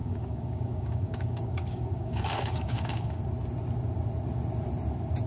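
Handling noises of small laptop parts: a few light clicks, then a brief rustle about halfway through and one more sharp click near the end, over a steady low hum.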